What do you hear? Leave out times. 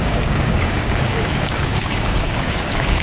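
Small sea waves washing in over sand and around rocks in shallow water: a steady wash with a low rumble and a few short, sharp splashes.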